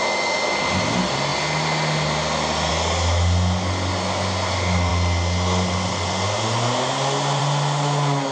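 Random orbital sander running on a plywood sheet, a steady motor whir with a thin high whine, its low hum shifting in pitch a few times as it is pressed and moved.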